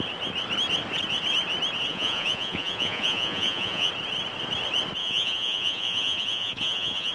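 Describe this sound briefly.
Chorus of many toads and frogs calling at once.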